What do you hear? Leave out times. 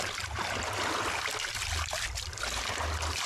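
Lake water splashing and sloshing as a vest is washed and rinsed by hand, in a run of irregular swishes with a few louder splashes now and then.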